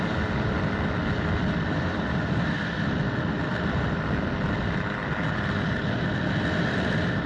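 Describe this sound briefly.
Flex-wing microlight trike's engine and propeller running steadily in cruise, with air rushing past the microphone.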